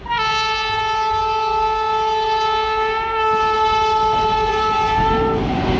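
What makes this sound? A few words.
train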